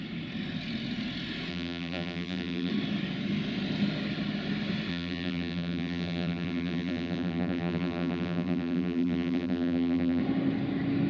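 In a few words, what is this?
diesel locomotive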